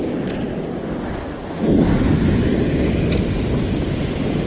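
Ocean surf breaking and washing up a sandy beach, mixed with wind buffeting the microphone; the rush swells louder about two seconds in.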